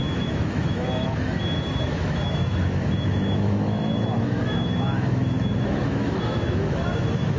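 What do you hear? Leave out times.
Busy street traffic: motor scooters and cars running and passing, with people talking in the background.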